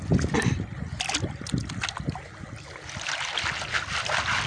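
Shallow river water splashing and sloshing around hands digging along the bottom for mussels, with a few sharp clicks and knocks in the first two seconds.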